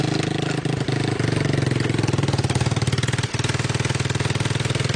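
Small engine of a homemade go-kart running steadily under way, with a brief knock about three and a half seconds in.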